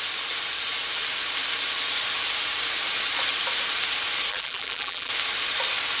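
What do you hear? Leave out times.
Steak pieces searing in hot olive oil in a skillet: a steady sizzle, with a few light clicks scattered through it.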